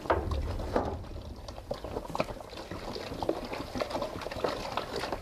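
Water pouring from a plastic jerrycan into a plastic basin while a hand stirs and splashes through wet ground cattle feed, making irregular slaps and splashes.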